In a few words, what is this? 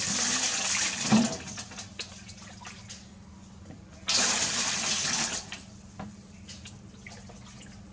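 water pouring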